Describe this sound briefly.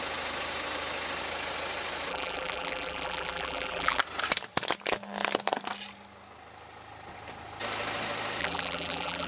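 Car engine idling while a tyre rolls over small plastic toys on concrete, cracking and crunching them in several short bursts of snapping plastic.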